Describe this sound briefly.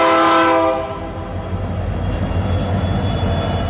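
Union Pacific SD70M diesel locomotive sounding its air horn in the grade-crossing pattern: two long blasts, a short one and a final long one. Beneath the horn runs the steady low rumble of the lead units' diesel engines as the train rolls past.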